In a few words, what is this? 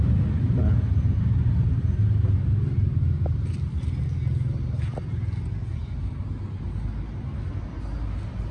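engine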